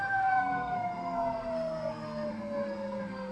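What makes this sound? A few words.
vacuum cleaner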